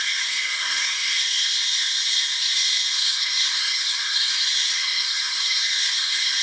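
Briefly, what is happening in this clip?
Small electric bench grinder running, with the brazed tip of a lathe parting tool held against its abrasive wheel: a steady, high grinding hiss over the motor's hum. The grinding noise changes a few times as the tool is shifted against the wheel.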